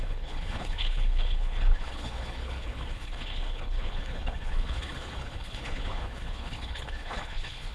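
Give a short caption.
Small open fishing boat under way over choppy sea: a steady low motor drone with rushing wind and water splashing at the hull.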